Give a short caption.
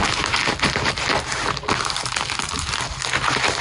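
Plastic bubble mailer crinkling and crackling in irregular sharp bursts as it is handled and cut open.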